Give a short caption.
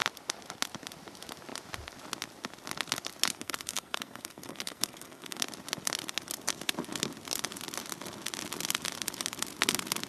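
Dry leaves and twigs catching fire: crackling and popping that grows denser and louder as flames take hold, under a rising rush of burning.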